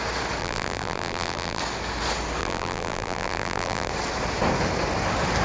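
Water from a fire hose spraying onto smouldering grass and litter: a steady rushing hiss that swells a little near the end.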